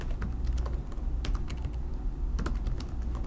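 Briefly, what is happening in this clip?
Typing on a computer keyboard: irregular key clicks all through, some sharper than others.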